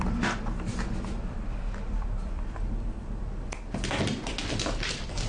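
A bottle cap batted around by a cat, clicking and tapping as it skitters. A few light taps come first, then one sharp click a little past halfway, followed by a quick flurry of taps.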